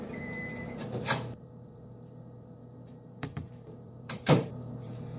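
Microwave oven beeping once, then a sharp click after which its running noise drops away. A couple of small clicks as the door is opened, then a loud knock about four seconds in.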